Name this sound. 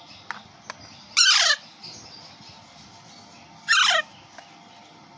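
parakeet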